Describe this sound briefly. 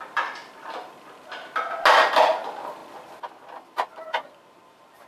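Hard plastic clicks and clatter from a wall-mounted toothbrush holder as its clear plastic cover is opened and pushed shut.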